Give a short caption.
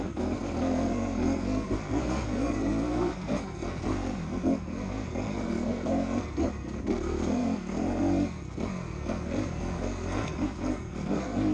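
Enduro motorcycle engine revving up and down through the gears, heard from on the bike as it is ridden hard off-road.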